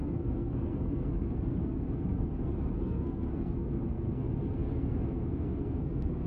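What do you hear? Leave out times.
Steady vehicle noise in two parts.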